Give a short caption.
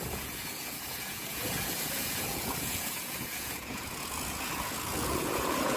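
Riding noise from a bicycle on a wet concrete road.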